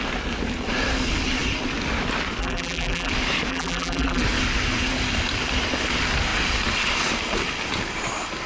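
Mountain bike riding down a rough, rocky dirt trail: tyres rumbling over rock and gravel with a steady rattle and many small knocks from the bike.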